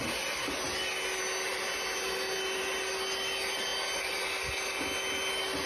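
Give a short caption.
Electric hand mixer running steadily at one speed, its beaters whirring through ice cream mix in a stainless steel bowl, with a few low knocks.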